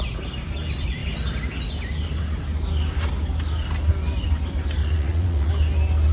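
Outdoor background: faint birds chirping in short falling notes over a steady low rumble, with a single short bump about three and a half seconds in.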